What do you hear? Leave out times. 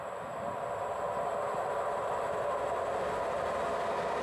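DR1A diesel multiple unit approaching and passing: diesel engine and wheels on the rails, growing louder as it nears.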